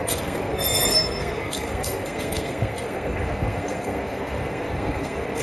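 Eating sounds: quiet chewing and a few soft clicks of fingers working rice on a plate, over a steady low rumbling background, with a brief high tone about a second in.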